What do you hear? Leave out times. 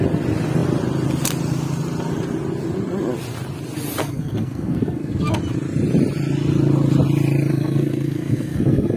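A motor engine running steadily.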